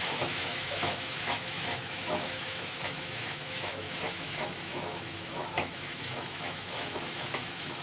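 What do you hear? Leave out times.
Noodles frying in an aluminium kadai: a steady sizzle, with scattered scrapes and taps of the stirring utensils against the pan.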